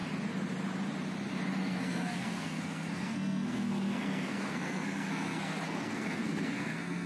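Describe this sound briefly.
Ferrari Roma's 3.9-litre twin-turbo V8 running at a low, steady idle while the car creeps along at walking pace.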